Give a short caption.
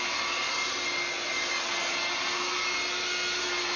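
Handheld vacuum cleaner running steadily, its nozzle drawn through a German Shepherd's coat.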